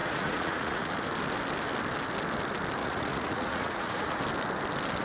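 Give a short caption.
Steady rush of airflow and propeller noise picked up by the onboard camera of a Multiplex Panda Sport electric RC plane in flight. The hiss is constant and loud, with no clear motor whine and no change in level.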